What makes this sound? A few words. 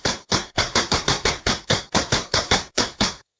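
sound effect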